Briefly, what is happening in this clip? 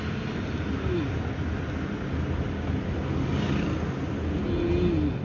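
Steady engine and tyre rumble heard from inside a moving car, with brief faint voices now and then.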